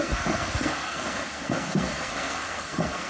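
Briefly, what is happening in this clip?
Spotted Saddle horse's hooves splashing through a shallow, rocky creek.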